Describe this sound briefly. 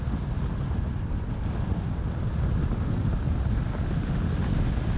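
Steady road and wind noise of a car being driven, a low, even noise that does not change.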